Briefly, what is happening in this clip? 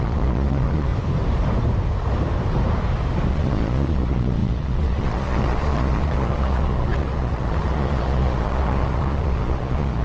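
Steady wind buffeting the microphone, with the wash of waves and surf underneath.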